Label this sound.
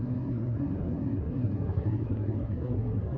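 auto-rickshaw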